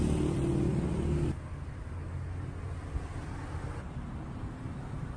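A motor vehicle engine running close by, cutting off abruptly just under one and a half seconds in, leaving steady street traffic noise.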